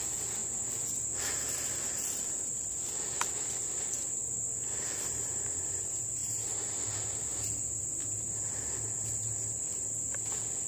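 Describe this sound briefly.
Steady, high-pitched insect chorus in leafy woods, with faint rustles and a low hum underneath.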